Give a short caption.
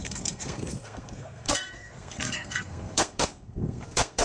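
Rapid pistol fire: dozens of shots, mostly in quick pairs, in strings with short pauses between them.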